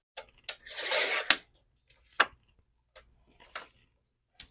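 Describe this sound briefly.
Tim Holtz Tonic Studios rotary paper trimmer cutting a sheet of scrapbook paper.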